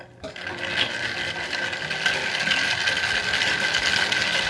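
Ice cubes rattling and scraping against a glass mason jar as a drink is stirred with a metal straw. It starts about half a second in and goes on as one continuous rough clatter.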